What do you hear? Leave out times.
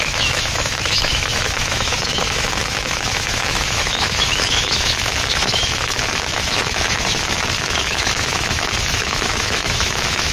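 Steady rain falling on river water: a dense, even patter of drops.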